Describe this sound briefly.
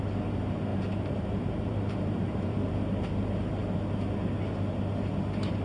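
Steady low hum inside an E3-series Shinkansen car while the train stands at the platform: its onboard electrical and air-conditioning equipment running, with a couple of faint clicks.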